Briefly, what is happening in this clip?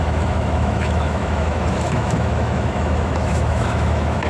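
A steady low hum under an even background noise.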